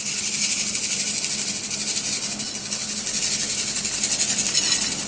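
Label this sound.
sprinkles jar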